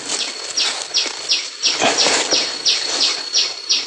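A small bird calling in a fast, even series of short high notes, each falling slightly in pitch, about three a second. A faint steady high tone runs beneath it, and there is a dull thump about two seconds in.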